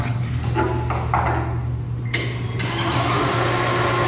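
MBM Aerocut G2 finisher humming steadily, with a few brief rustles of the paper sheet being handled; a little past two seconds in its air feed comes on with a sudden, steady rushing whir that keeps running.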